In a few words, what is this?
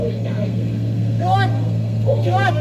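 shouting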